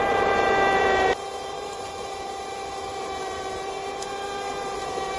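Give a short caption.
G-scale model rotary snow-blower train running through snow: its electric motors give a steady, high whine over the hiss of snow being thrown.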